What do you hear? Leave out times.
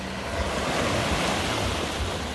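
Small waves washing onto the shore.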